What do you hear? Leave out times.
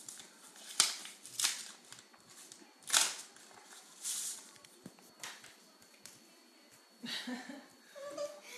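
Paper and card being handled and pulled about: a series of short, crisp rustles.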